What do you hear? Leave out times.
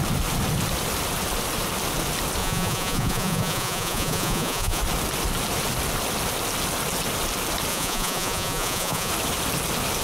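Steady rain falling on the reservoir's water, an even hiss.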